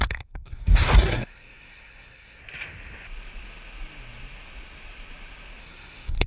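Loud churning surges of water and bubbles from a plunge into water, heard underwater. Then, about one and a half seconds in, the steady rushing hiss of a small waterfall pouring down a rocky gorge, with a brief surge near the end.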